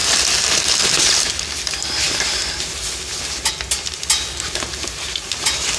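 Wood fire crackling faintly in a closed wood stove, with scattered small pops; a cotton-polyester shirt rustles as it is handled in the first second or so.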